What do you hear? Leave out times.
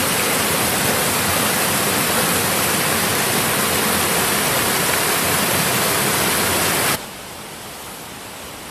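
Creek water rushing steadily over rocks.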